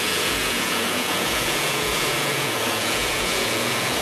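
Shop-vacuum dust extractor running with a steady whooshing noise, drawing air through its hose.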